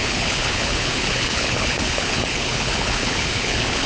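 Steady hiss of a noisy recording microphone, with a few faint ticks about two seconds in.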